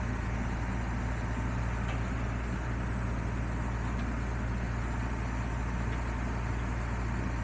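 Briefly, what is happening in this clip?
John Deere 6175M tractor's six-cylinder diesel engine running steadily, with a few faint clicks along the way.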